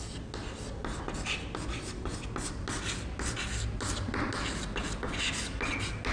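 Chalk writing on a chalkboard: faint, quick, irregular taps and scrapes as the chalk forms the letters.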